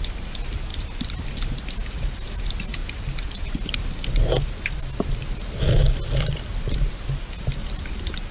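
Underwater stream sound picked up by a submerged camera: a steady low rumble of flowing water with scattered faint clicks and ticks. There are two louder knocks, the first about halfway through and a stronger one a second or so later.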